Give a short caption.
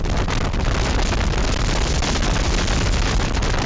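UH-60 Black Hawk helicopter in flight, heard from inside the cabin: a loud, steady noise from the rotors and twin turboshaft engines, with wind buffeting the microphone at the open gunner's window.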